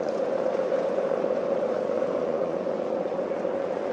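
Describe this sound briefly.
Steady outdoor droning background, with a few short clicks and scrapes of fishing tackle being handled.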